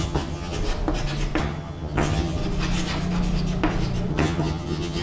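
Chalk scratching on a chalkboard as words and a formula are written, in a run of short, irregular strokes.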